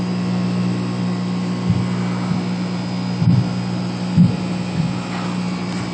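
Steady low electrical hum from aquarium equipment, with two soft knocks a little past the middle.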